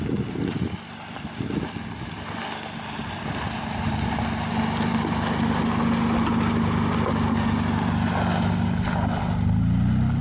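2019 Toyota Highlander SUV driving past on a gravel dirt road: engine and tyre noise grow louder as it approaches, with wind on the microphone at first. Near the end the engine pitch rises as it accelerates away.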